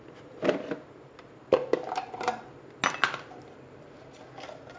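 Kitchen utensils and dishes clinking and knocking: several sharp clinks over about three seconds, some with a brief ring.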